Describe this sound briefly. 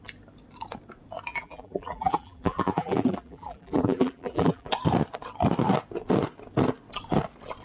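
Hard clear ice being bitten and chewed.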